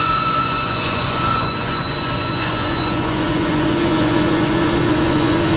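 Bandsaw running and cutting lengthwise through a running shoe's foam midsole and rubber outsole, a steady whine and hum. About halfway through the higher whine drops away and a lower steady hum takes over.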